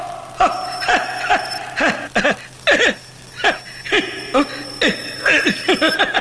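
Men laughing: a string of short 'ha' bursts, each dropping in pitch, coming quicker and closer together near the end.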